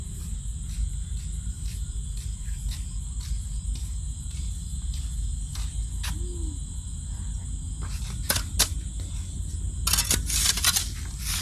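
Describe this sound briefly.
Crickets keep up a steady high-pitched chorus over a low rumble.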